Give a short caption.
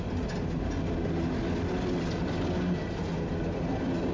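Empty steel coal cars of a freight train rolling past close by, their wheels rumbling and clattering steadily on the rails.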